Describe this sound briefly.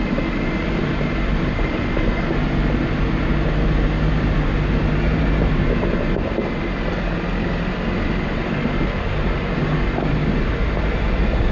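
Jeep Wrangler driving a rough off-road trail: steady engine rumble with scattered knocks and rattles.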